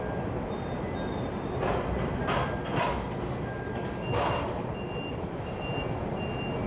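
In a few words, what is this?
forklift alarm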